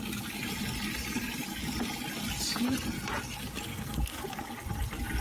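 Water running and sloshing in a bass boat's livewell as a hand reaches in among the fish, with a few light knocks.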